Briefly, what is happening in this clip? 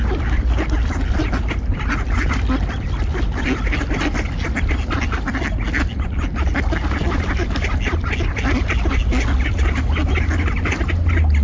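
A flock of ducks quacking, many short calls overlapping without a break, over a steady low rumble.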